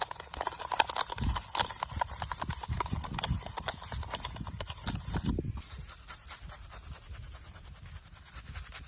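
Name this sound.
shaving brush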